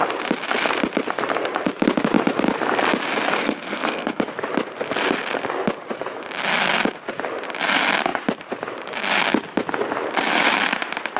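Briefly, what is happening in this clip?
Fireworks going off in quick succession: many sharp bangs and crackles.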